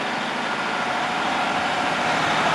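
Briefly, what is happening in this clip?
Class 150 Sprinter diesel multiple unit running past close by on the line at Radyr.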